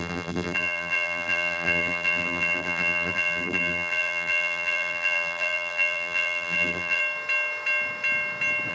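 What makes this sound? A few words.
crossing bell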